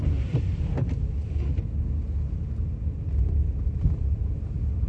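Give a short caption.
Car driving slowly on a snow-covered road: steady low engine and tyre rumble.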